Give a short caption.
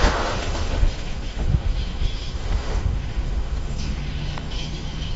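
Outdoor ambience: a steady low wind rumble with faint, high bird chirps.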